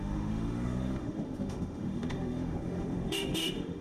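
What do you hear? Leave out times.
Yamaha RX 135's two-stroke single-cylinder engine running as the bike pulls away.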